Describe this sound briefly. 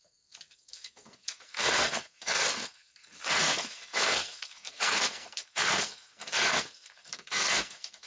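Irregular rustling and crackling.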